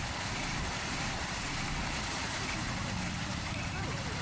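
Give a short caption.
Suzuki Twin Peaks ATV engine running steadily under load as the machine wades through deep muddy water, mixed with the sloshing and churning of water and mud thrown up by its tyres.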